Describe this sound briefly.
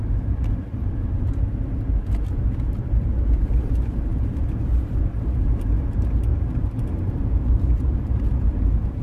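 Car driving along a road, its engine and tyre noise heard from inside the cabin as a steady low rumble.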